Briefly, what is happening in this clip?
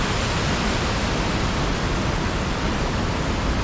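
The Rhine rushing over the rocks and rapids of the Rhine Falls: a loud, steady rush of white water.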